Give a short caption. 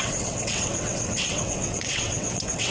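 Crickets trilling in a steady, high, rapidly pulsing tone, with irregular short crunching clicks of a cat chewing pieces of chicken.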